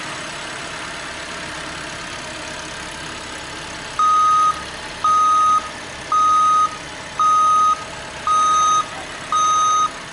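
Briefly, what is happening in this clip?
Remote-control toy vehicles with a steady engine-like running sound.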